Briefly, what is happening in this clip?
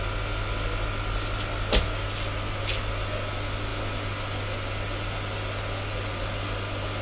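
Steady electric hum and hiss of running fish-tank aeration equipment.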